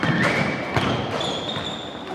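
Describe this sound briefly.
Handballs bouncing and thudding on a wooden sports-hall floor throughout, many irregular impacts echoing in the large hall, with short high squeaks from players' shoes now and then.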